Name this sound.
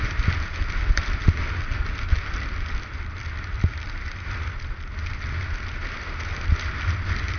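skiing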